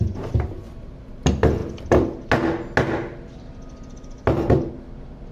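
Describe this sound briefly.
Nissan Frontier D22 brake master cylinder, a cast metal body, being knocked open end down against a wooden block to shake its inner pistons and old fluid loose. The sharp knocks come mostly in quick pairs.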